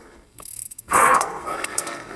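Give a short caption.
Mountain bike ridden along leaf-covered singletrack: tyres crunching through dry leaves while the bike rattles over bumps.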